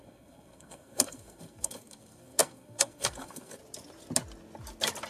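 Plastic wiring-harness connectors being unclipped and pulled from the back of the 2008 Lexus LS 460's factory stereo and display unit: irregular sharp clicks and plastic rattles, several of them in the second half.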